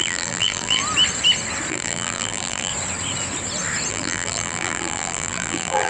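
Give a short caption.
Outdoor ambience: small birds chirping in short bursts now and then.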